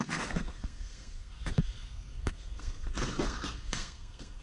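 Plastic headlight assemblies from a Nissan 240SX S14 being picked up and handled: a string of sharp clicks and knocks with some scraping, over a low rumble.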